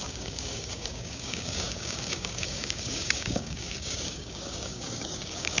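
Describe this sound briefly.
Plastic food packaging crinkling and rustling as it is handled and opened, with many small crackles.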